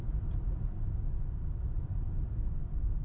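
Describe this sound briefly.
Car driving along an unpaved dirt road: a steady low rumble of tyres and engine.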